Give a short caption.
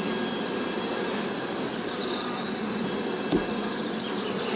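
Honeybees buzzing around an opened hive as a low hum, under a steady high-pitched insect trill with short pulsing chirp trains.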